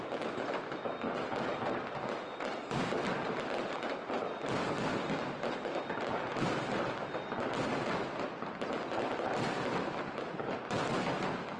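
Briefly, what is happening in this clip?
Aerial fireworks display: a loud, dense barrage of shell bursts, one bang on top of the next with no pause.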